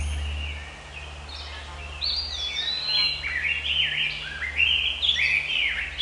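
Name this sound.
bird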